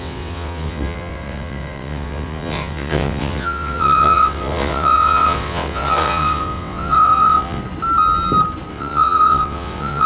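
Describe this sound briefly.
Automated side-loader garbage truck working: its diesel engine runs steadily with a few clunks from the arm and cart.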